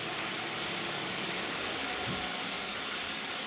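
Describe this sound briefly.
2010 Toyota Camry's 3.5 V6 idling with the hood closed, the engine itself barely audible under a steady hiss.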